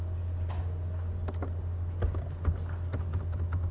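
Computer keyboard keys and mouse clicking in an irregular run of about ten sharp clicks as a number is typed in, over a steady low hum.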